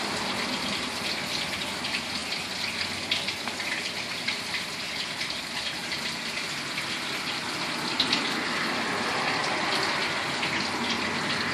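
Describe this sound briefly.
Steady rush of running water.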